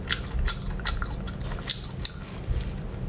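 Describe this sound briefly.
Close-miked eating sounds of glazed braised pork ribs being bitten and chewed: wet, sticky smacks and small crunchy clicks.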